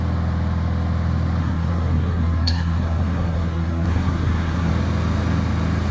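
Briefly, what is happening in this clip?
Fire-brigade pump engines running steadily, a deep even hum, as they pump out floodwater through fire hoses.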